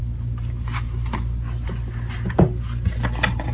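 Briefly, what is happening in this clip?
Paper handling: a large softcover photo book being lifted and its stiff card cover opened.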